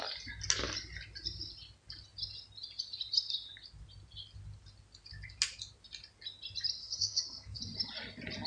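Small songbirds chirping repeatedly in quick, high notes. There are short bursts of noise near the start and near the end, and one sharp click about five and a half seconds in.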